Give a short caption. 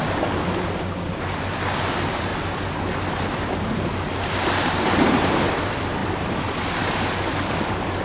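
Wind on the microphone and the wash of the sea, over a steady low drone.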